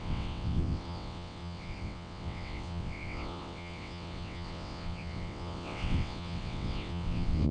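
Wild birds singing: a steady series of short chirps and wavy whistled notes, over a low outdoor rumble. A brief click sounds at the very start, and a dull low thump comes near the end.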